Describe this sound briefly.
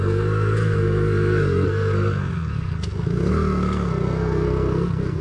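Honda CRF50 pit bike's small single-cylinder four-stroke engine being ridden.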